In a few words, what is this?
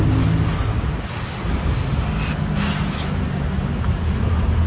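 spray can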